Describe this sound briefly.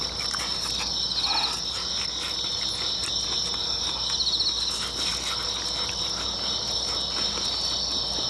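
Crickets chirring in a steady, high chorus, with close-up chewing and lip-smacking of people eating.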